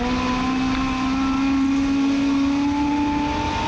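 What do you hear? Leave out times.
Legend race car's Yamaha four-cylinder motorcycle engine running hard, heard from inside the cockpit.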